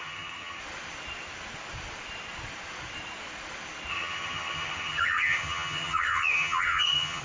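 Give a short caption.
Hooded pitohui calling: a quick series of short notes sweeping up and down in pitch, over a faint steady hiss.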